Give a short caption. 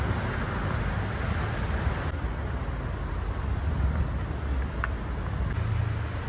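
City street traffic: a steady wash of passing vehicles and engines.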